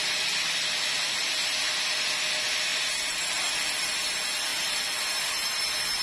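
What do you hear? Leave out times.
Sawmill band saw running steadily as a log is fed through it, a continuous whine and hiss of blade in wood. The high hiss brightens in three long stretches.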